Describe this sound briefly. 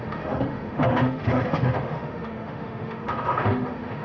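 JCB backhoe loader's diesel engine running steadily while its backhoe bucket digs through broken brick and rubble, making irregular bursts of scraping and clattering.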